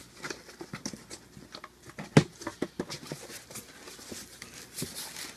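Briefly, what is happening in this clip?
Cardboard shipping box being opened by hand: scattered clicks, taps and scrapes as the stapled flaps are worked loose.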